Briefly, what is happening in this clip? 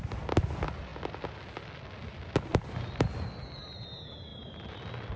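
Aerial firework shells bursting.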